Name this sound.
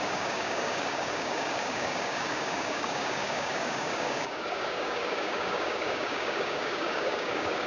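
stream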